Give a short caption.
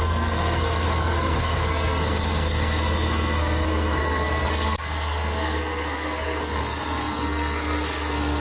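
Heavy diesel engine of a multi-axle box-girder transporter running steadily as the loaded vehicle rolls slowly past, a deep continuous hum.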